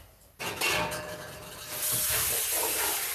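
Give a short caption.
Objects being handled and set down on a work surface.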